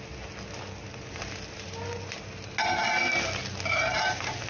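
An omelette frying in oil in an iron pan, with a faint steady sizzle. About three seconds in comes a louder spell of a steel spatula scraping and pushing against the pan as the omelette is rolled.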